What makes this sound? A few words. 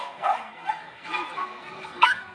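dog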